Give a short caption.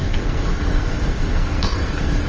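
Typing on a computer keyboard: an irregular run of key clicks as a terminal command is entered, over a steady low hum.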